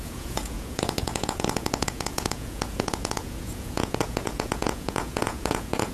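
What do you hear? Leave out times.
Fingers tapping on a small souvenir surfboard.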